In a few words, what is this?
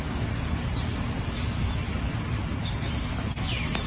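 bird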